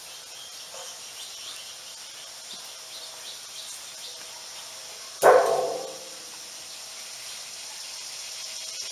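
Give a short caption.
Hard objects being handled and set down while clearing the old AC site.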